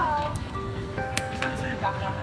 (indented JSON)
{
  "title": "3350 Victoria Drive, Trout Lake Parking Lot, Closing the Farmers Market",
  "date": "2009-05-06 14:06:00",
  "description": "Farmers Market, Shops, Ice cream truck, people, walking",
  "latitude": "49.26",
  "longitude": "-123.07",
  "altitude": "36",
  "timezone": "America/Vancouver"
}